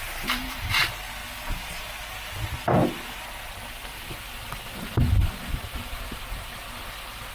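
Clams sizzling in olive oil in a frying pan, a steady hiss, with a few short sharp knocks; the loudest knock comes about three seconds in.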